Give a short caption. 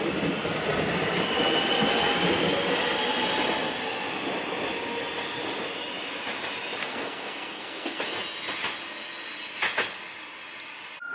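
Electric suburban train, a Melbourne High Capacity Metro Train, pulling away from a platform.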